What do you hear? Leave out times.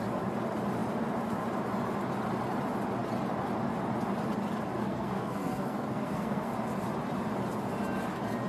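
Steady drone of road and engine noise heard from inside a bus cruising at highway speed through a road tunnel, with a constant low hum under it.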